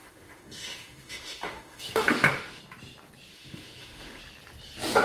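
Lid set on an aluminium cooking pot, clattering twice, about two seconds in and again near the end, with a short metallic ring after the first.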